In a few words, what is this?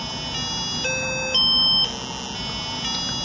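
speaker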